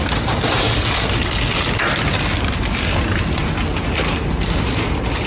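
Clear plastic packing film crinkling and rustling as it is handled and pulled over the rollers of a packing machine, with irregular crackles and one sharp snap about one and a half seconds in.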